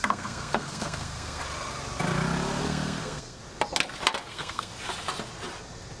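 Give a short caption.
Steady outdoor background noise with scattered sharp clinks of steel trays and wire racks as marinated pork ribs are handled.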